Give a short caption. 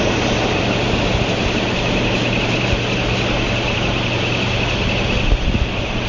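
Laser cladding machine running while cladding a steel part: a steady hiss over a low, even hum.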